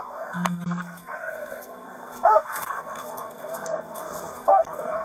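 Police K-9 dog barking three times, a couple of seconds apart.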